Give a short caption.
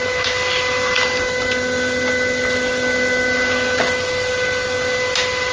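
Fujitsu ScanSnap iX500 sheet-fed scanner running a slow high-quality photo scan.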